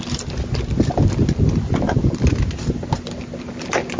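Muffled rustling and handling noise from plastic toy pieces and their plastic packaging being handled close to the microphone, with a sharp click at the start and another near the end.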